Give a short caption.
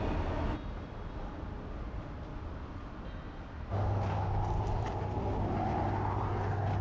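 Steady rumble of passing vehicles with a low hum.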